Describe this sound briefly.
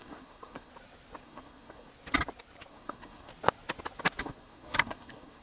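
Flush cutters snipping the excess component leads on the back of a soldered circuit board.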